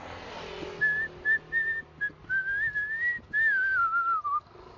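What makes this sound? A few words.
whistling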